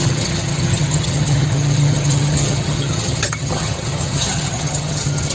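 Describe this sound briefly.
Scattered sharp clicks and snaps of twigs and roots being cut and broken off a dug-up tree stump being trimmed as bonsai material, over a steady hiss.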